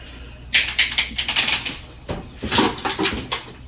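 Light clicking and clattering of kitchen containers being handled and rummaged through, in two bursts: one about a second in and a longer one past the middle.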